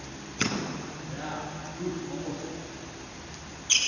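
Two badminton racket strikes on a shuttlecock, each a sharp crack with a bright ringing of the strings: one about half a second in and a louder one near the end, some three seconds apart.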